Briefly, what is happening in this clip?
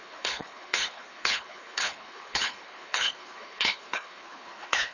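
Hand hammer blows on a hot steel hammer head on the anvil, forging a cross peen hammer from a jackhammer bit.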